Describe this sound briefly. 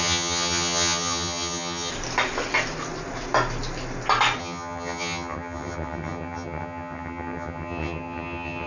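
Fish frying in hot oil in a kadai, a steady sizzle with a few sharp clinks of a steel spatula against the pan.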